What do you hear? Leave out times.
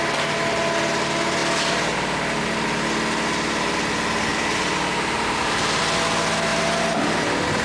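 An engine running steadily out of sight, its hum shifting in pitch a few times, over a steady wash of noise with a few faint clicks.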